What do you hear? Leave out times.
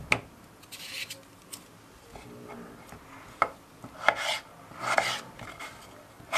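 Kitchen knife slicing a peeled raw potato on a wooden cutting board.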